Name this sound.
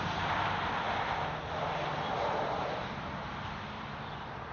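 jet airliner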